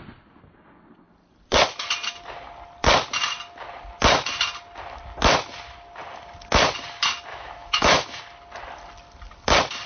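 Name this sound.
pistol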